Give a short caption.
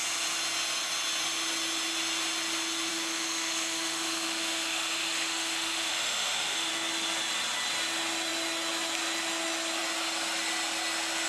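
Portable carpet extraction machine running steadily, with the Rotovac rotary cleaning head being worked over the carpet. There is a loud rushing whir with a steady hum under it that swells and fades slightly.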